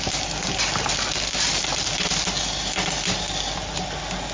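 Aluminium foil crinkling, with irregular light clicks and taps, as roasted tomatillos and chiles are picked off a foil-lined tray and dropped into a plastic container. The taps come thickest a little past the middle.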